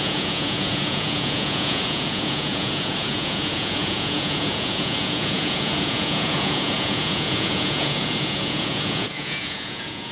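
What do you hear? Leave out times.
Anderson PTP-5013 CNC point-to-point boring centre running: a loud steady mechanical noise with a low hum.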